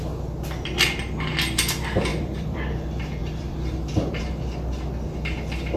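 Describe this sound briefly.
Scattered light metallic clinks and knocks of steel engine parts being handled: main bearing caps and their bolts being fitted to a 5.3L LS engine block during bottom-end assembly. A steady low hum lies under them.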